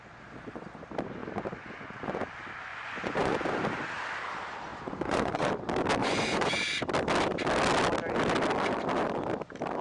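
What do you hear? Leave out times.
Outdoor wind buffeting the microphone over vehicle noise.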